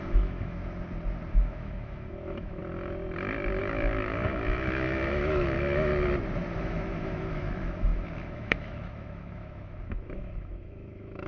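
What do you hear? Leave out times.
Motocross bike engine heard from on the bike as it is ridden hard round a dirt track, revving up and easing off over and over as the rider works the throttle through the straights and turns. Several sharp knocks stand out.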